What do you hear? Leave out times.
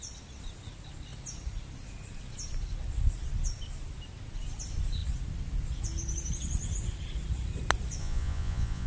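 Outdoor ambience of birds calling.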